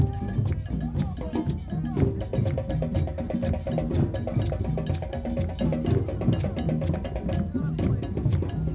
Washington Park, S Dr Martin Luther King Jr Dr, Chicago, IL, USA - Drum Circle